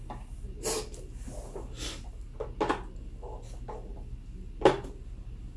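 Light, scattered taps and clicks of hands handling a plastic UV nail lamp, the sharpest about five seconds in, over a faint steady low hum.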